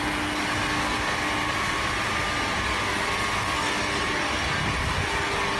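Air bubble film making machine running: a steady mechanical drone with a few faint steady tones, holding at one level throughout.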